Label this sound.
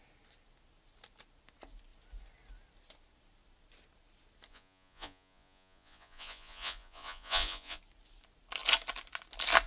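foil wrapper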